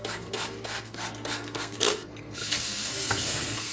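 Trigger spray bottle squeezed rapidly into a bowl, about four sprays a second, for the first two seconds. Then a kitchen faucet's pull-down sprayer starts running water steadily into the bowl.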